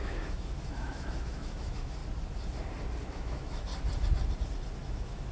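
Graphite pencil shading on drawing paper, a steady scratchy rubbing, over a low room hum.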